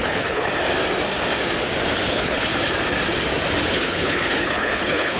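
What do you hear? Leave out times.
Freight train of covered hopper wagons approaching and passing close by.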